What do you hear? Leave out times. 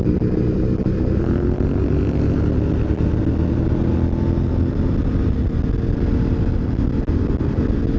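Honda RC51's 90-degree V-twin engine under way, heard from the rider's seat with wind rush on the microphone.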